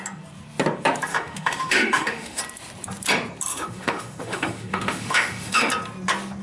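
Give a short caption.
Hand ratchet on an extension and spark plug socket clicking and clinking irregularly as a spark plug is worked loose a couple of turns.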